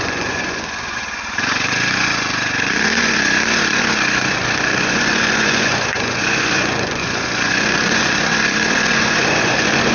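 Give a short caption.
Enduro motorcycle engine running under load, its loudness swelling and easing with the throttle.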